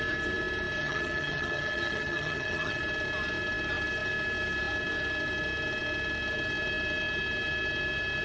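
Steady helicopter noise: a turbine whine held at several fixed high pitches over a low, rapid rotor chatter, unchanging throughout.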